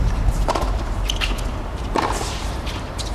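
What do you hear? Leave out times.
Tennis ball struck back and forth with rackets in a baseline rally on a hard court.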